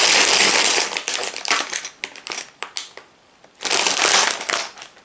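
Clear plastic bags of Lego pieces crinkling as they are handled and held up, in two spells: a long one at the start and a shorter one about three and a half seconds in, with scattered crackles between.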